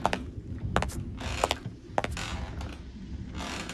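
Irregular sharp mechanical clicks, a few a second, over stretches of rushing noise: a ratcheting mechanism at work.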